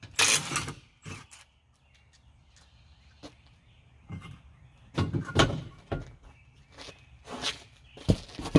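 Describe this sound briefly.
Lug nuts being worked off a car's rear wheel with a wrench: a run of short, loud mechanical bursts.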